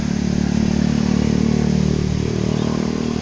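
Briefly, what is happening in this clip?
A motor vehicle passing by.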